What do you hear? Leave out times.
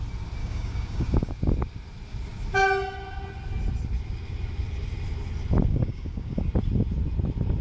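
SM42 diesel shunting locomotive running as it pulls a train of coaches away, with low rumbling and uneven low thumps throughout.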